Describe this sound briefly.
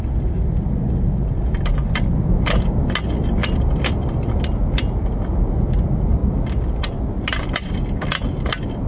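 Wind buffeting the microphone of a pole-mounted action camera as a low rumble.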